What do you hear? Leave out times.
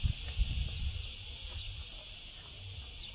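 Steady, high-pitched chirring of insects, several pitches layered together.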